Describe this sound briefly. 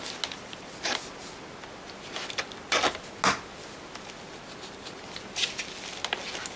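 Irregular small clicks and soft rustling as the stitches of a plush toy's fur seam are picked open with a hooked tool and snapped one by one.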